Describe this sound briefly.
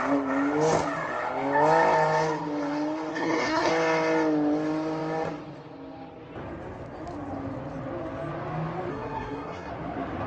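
Drift car engines revving hard, their pitch rising and falling again and again, with tyres squealing as the cars slide through the course.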